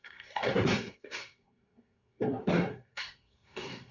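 About half a dozen dull knocks and bumps of household handling, irregularly spaced. The loudest come about a second in and again a little before the middle.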